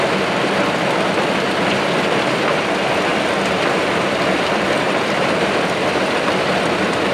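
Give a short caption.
Rain falling steadily on a car's roof and windshield, heard from inside the cabin as an even hiss.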